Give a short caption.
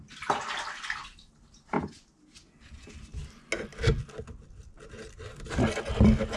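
Scraper working a cured resin print off a resin 3D printer's build plate over a plastic tub.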